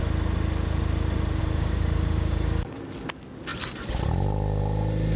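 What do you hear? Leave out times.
Ford Focus ST's turbocharged 2.0-litre four-cylinder running through a Milltek cat-back exhaust.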